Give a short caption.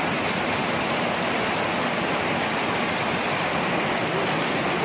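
Heavy rain falling steadily.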